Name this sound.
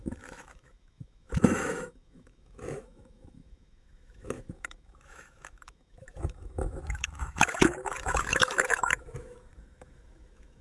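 underwater bubbles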